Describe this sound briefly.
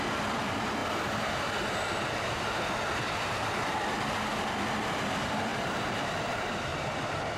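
Keikyu Line electric trains passing over a level crossing: a continuous loud rumble of steel wheels on rail with no break.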